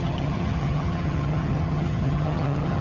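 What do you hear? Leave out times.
Road vehicles passing on a nearby road.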